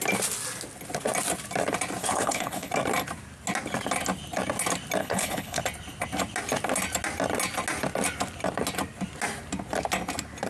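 Irregular metallic clicks and clinks from a spark-plug spanner and metal engine parts as a loosened spark plug is worked out of the scooter's engine.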